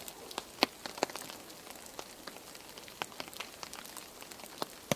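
Wet snow or sleet falling in snowy woodland, landing on surfaces: a steady faint hiss with many irregular small ticks, a few louder about a half and one seconds in, and a cluster near the end.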